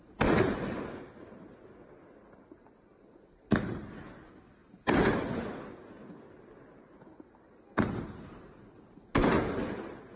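12-shot consumer fireworks cake firing slowly, about one shot every four seconds: a sharp bang of each shell leaving its tube, then a second bang of the aerial break about a second and a half later, each trailing off. Seven bangs in all.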